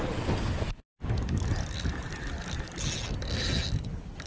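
Wind buffeting the microphone over the steady rumble of open water around a fishing boat, cutting out completely for a moment about a second in.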